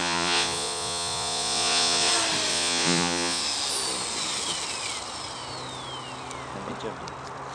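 Electric Align T-Rex 450 Pro RC helicopter's motor and rotor whine, gliding down in pitch a few times as it flies low and comes down onto the grass. The sound grows quieter toward the end.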